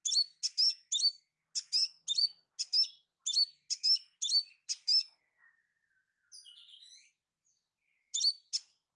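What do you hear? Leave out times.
Caged crimson sunbird giving sharp, very high chip calls, singly and in quick clusters of two to four.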